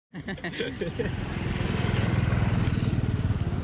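A motorcycle engine running with a fast, even beat, starting abruptly about a third of a second in and growing a little louder over the next two seconds. A few words from a voice come in near the start.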